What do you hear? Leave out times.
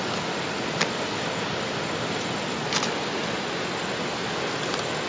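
A paper mailer and plastic bag being opened by hand: scattered sharp clicks and crinkles.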